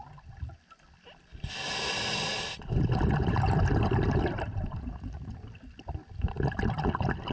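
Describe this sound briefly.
Scuba diver breathing through a regulator underwater.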